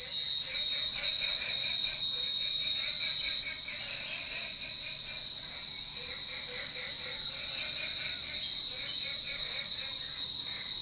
埔里鎮桃米里, Nantou County - Early morning
Frogs chirping, Bird calls, Cicadas cry, Chicken sounds